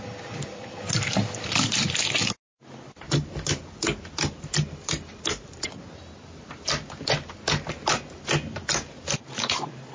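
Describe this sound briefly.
Hands poking, stretching and squishing slime.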